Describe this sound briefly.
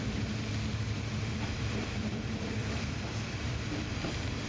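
Diesel train pulling away from a station.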